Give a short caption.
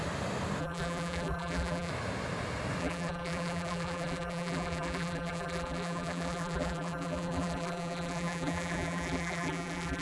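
Steady rushing roar of water pouring over a small rocky waterfall and rapids on a river.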